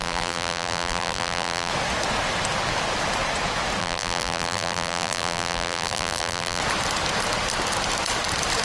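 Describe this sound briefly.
Pancake batter sizzling in a titanium non-stick frying pan over a small wood-burning stove, a steady hiss with scattered pops and crackles.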